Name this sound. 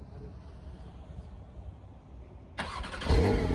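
car engine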